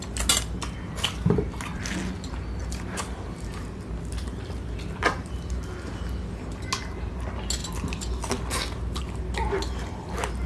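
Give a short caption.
Eating by hand from plates: irregular clicks and clinks of fingers and food against the plates as rice and curry are mixed and scooped, with chewing.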